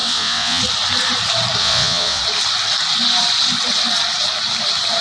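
Pieces of rabbit meat sizzling steadily in oil in a clay pot over a wood fire, at the stage where the meat has released its oil.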